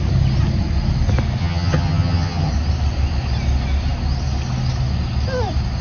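Outdoor ambience: insects chirping steadily over a low rumble, with a few faint clicks and, near the end, a short call sliding downward in pitch.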